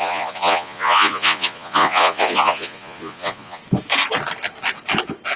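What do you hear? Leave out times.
Long latex modelling balloon rubbing and squeaking under the hands as it is twisted and threaded through a loop of bubbles, in a string of short, uneven squeaks and rustles.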